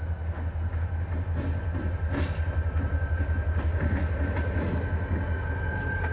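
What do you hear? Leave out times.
Freight train of double-stack intermodal well cars rolling past close by: a steady low rumble of steel wheels on rail with repeated clicks of wheels over rail joints. A thin, steady high-pitched squeal of wheel flanges runs over the rumble.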